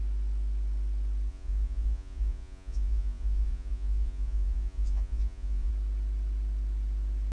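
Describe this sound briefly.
Steady electrical mains hum picked up in the recording, a low drone with a ladder of higher overtones, unchanging throughout. A few faint clicks sound over it.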